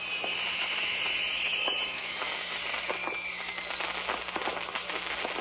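Ground firework fountain spraying sparks with a steady hiss that slides slightly lower in pitch, giving way about two seconds in to dense crackling pops that run on.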